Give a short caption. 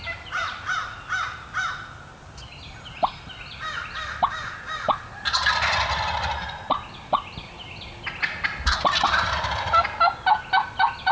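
Wild turkey gobblers in strut gobbling again and again, each gobble a short rattling burst.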